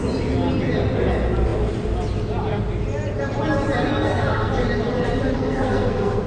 St. Catherine of Alexandria, Żejtun, Malta - at the church's door
at the door of the Parish Church dedicated to St Catherine of Alexandria
Misraħ ir-Repubblika, Żejtun. Sound from inside and outside the church, during a street procession.
(SD702, DPA4060)